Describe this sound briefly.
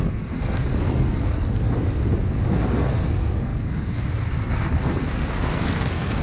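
Loud, steady wind buffeting the microphone of a camera carried down a ski slope, with the hiss of skis sliding over groomed snow underneath.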